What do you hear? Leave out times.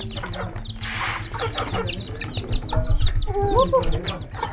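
Chickens clucking and a dense run of quick high peeps from young chickens as they are fed rice and handled into a bamboo basket, with a couple of brief rustles.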